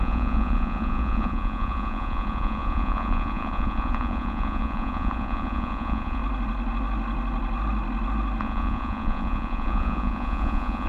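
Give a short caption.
Suzuki Bandit 1200's inline-four engine idling steadily.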